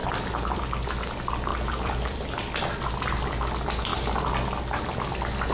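Thick chicken curry simmering in a steel pot, with many small irregular bubbling pops, as a metal spatula stirs it; a steady low hum runs underneath.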